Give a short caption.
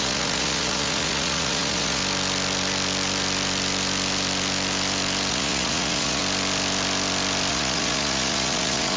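Dillon Aero M134 minigun firing one continuous burst.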